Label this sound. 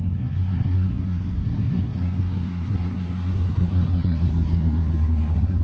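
background rumble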